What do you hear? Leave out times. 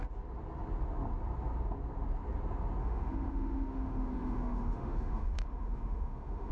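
BMW M140i's turbocharged 3.0-litre straight-six with an aftermarket BCS valved exhaust, heard from inside the cabin at track pace, its note rising and falling over heavy road and wind noise.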